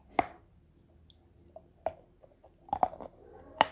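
Teeth biting into and crunching a block of edible chalk coated in wet red clay. There is a sharp crunch about half a second in, then several more crunches as it is chewed.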